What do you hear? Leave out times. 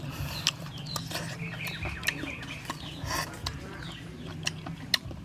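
Close-up eating sounds: cooked snails sucked and slurped out of their shells, with many sharp clicks of shell, skewer and mouth.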